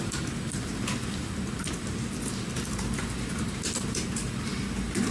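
Irregular clicking of laptop keyboards being typed on, several light keystrokes a second, over a low steady room hum.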